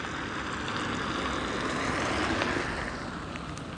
Soundscapes > Urban
Audio of car passing by. Location is Tampere, Hervanta. Recorded in winter 2025. No snow, wet roads, not windy. Recorded with iPhone 13 mini, using in-built voice memo app.